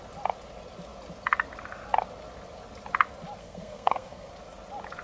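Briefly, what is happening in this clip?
Forest green tree frogs (Rhacophorus arboreus) calling at a breeding pond.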